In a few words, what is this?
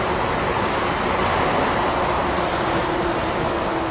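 traffic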